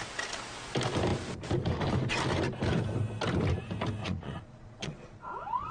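VHS video recorder taking in a cassette: a run of clicks and clunks from the loading mechanism, then a rising whine near the end as the tape starts to play.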